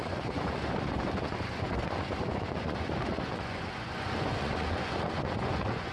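Motorcycles riding along, their engines running under a steady rush of wind buffeting the microphone.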